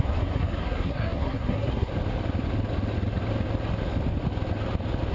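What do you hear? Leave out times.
Suzuki DR650's single-cylinder four-stroke engine running steadily while riding, heard from on the bike, with a steady rushing noise over it.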